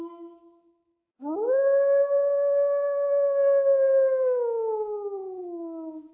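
Wolf howling. The tail of one howl fades out in the first second, then after a short pause a second, higher howl rises quickly, holds steady for about three seconds, then slides down in pitch and fades out.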